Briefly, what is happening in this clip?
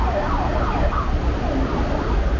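City street traffic: a steady low rumble of engines.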